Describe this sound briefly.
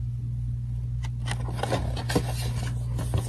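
Paper pages of a picture book rustling and scraping as the book is handled, with a few light ticks and knocks, over a steady low hum.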